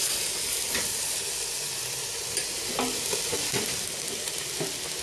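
A large batch of chicken sizzling on a barbecue grill: a steady hiss of fat and juices with a few sharp pops and crackles scattered through it.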